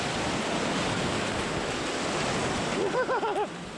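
Ocean surf breaking and foam washing up over the sand at the water's edge, a dense steady rush. Near the end a few quick rising-and-falling whooping calls rise above it.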